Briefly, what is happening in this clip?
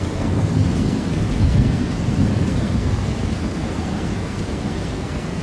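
Steady rain hiss.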